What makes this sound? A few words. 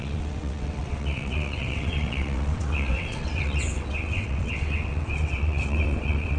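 animal calls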